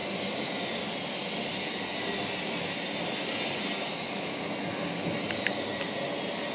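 Electric drive motor of a fully automatic bioclimatic aluminium pergola running steadily as it rotates the roof louvres, with a couple of light clicks about five and a half seconds in.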